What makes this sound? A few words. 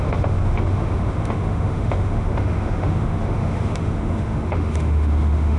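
vehicle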